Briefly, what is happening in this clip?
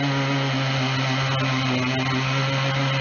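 Stihl MS 880 two-stroke chainsaw running steadily under load on a chainsaw mill. Its long bar and chain are ripping lengthwise through an oak log. The engine note holds nearly constant, wavering slightly in pitch as the cut goes on.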